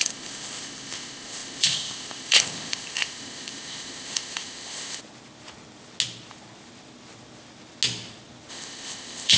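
A flat screwdriver prying open the spot-welded sheet-metal gear-drive frame of a Braun Oral-B electric toothbrush: each spot weld lets go with a sharp snap, five in all, with small ticks of the blade on the metal between them.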